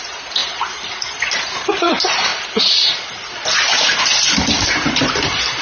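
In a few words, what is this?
water splashing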